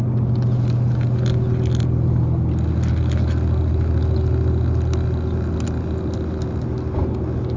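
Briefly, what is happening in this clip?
Cats crunching dry kibble from a plastic dish: scattered small crisp clicks of chewing, over a steady low engine-like hum that is the loudest sound throughout.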